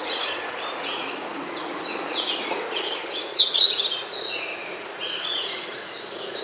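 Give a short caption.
Spring birdsong from several birds.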